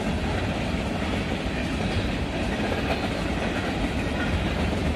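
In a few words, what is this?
freight train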